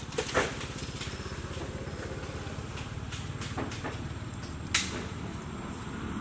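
Steady low rumble, with a few short sharp crackles; the loudest comes about four and a half seconds in.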